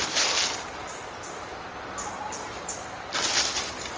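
Two short bursts of rustling in dry leaves and forest undergrowth, one at the start and one a little after three seconds in. Faint high chirps sound in the quiet between them.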